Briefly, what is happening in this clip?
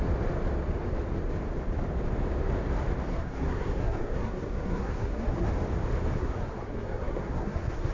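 Suzuki Gladius 400's V-twin engine running at a steady pace on the move, mixed with wind rushing over the microphone.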